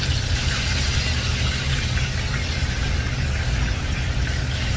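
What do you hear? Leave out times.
Chicken thighs frying in a pan, a steady sizzle, over a constant low hum.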